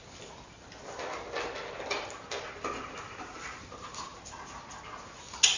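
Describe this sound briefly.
German Shepherd dog nosing at a seated person's hands and lap on a tile floor: scattered short sniffs and shuffling movements.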